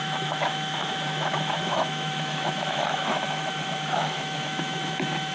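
Wires being pushed through a slot in an EPP foam wing and handled: scattered light rustles and scrapes, with one sharp click about four and a half seconds in, over a steady background hum.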